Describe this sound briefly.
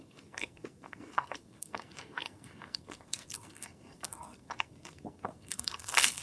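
Close-miked biting and chewing of a crisp croffle (croissant waffle) topped with chocolate crunch pieces: a dense run of sharp crunches and crackles.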